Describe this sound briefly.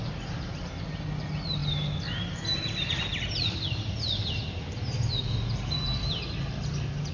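Birds calling outdoors.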